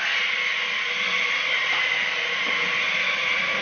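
Maisto Tech RC McLaren P1 toy car's small electric motor and gears whirring steadily as it drives across a hardwood floor, starting just after the beginning.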